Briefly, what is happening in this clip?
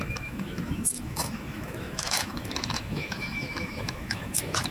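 Irregular sharp clicks and soft wet crunching as fingers pick pearls out of the flesh of an opened freshwater mussel, with the pearls clicking against one another in the palm.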